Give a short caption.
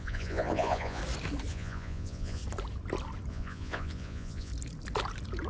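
Stand-up paddleboard paddle dipping into still canal water, with irregular drips and small splashes from the blade over a steady low rumble.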